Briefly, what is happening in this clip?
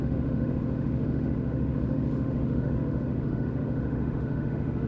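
Inside a Mercedes-Benz O530 Citaro Facelift city bus under way: the engine and drivetrain running steadily with road rumble and a constant hum.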